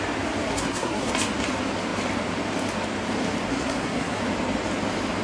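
Steady low background hum with a few faint crackles, about one and a half seconds in, from a hand working puffed rice in a steel bowl.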